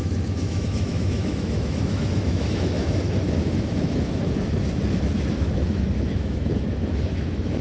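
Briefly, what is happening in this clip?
Freight locomotive air horn sounding for the grade crossing: a series of blasts, mostly long with one short one, each louder as the train nears.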